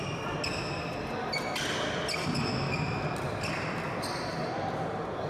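Badminton rally on a wooden indoor court: sneakers squeak sharply on the floor again and again, with the crack of racket hits on the shuttlecock.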